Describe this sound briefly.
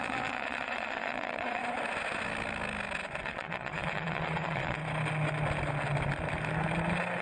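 Sport-bike inline-four engine running at track speed, heard from the onboard camera under heavy wind roar.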